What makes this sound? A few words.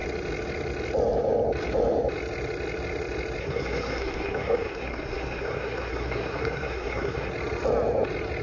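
RC excavator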